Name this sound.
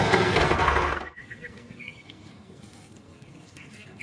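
toy motor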